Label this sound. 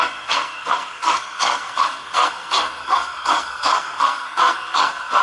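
model locomotive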